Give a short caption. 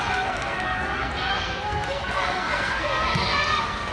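Several high-pitched young girls' voices shouting and calling over one another during a dodgeball game.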